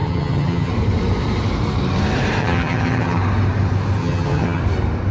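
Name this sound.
road traffic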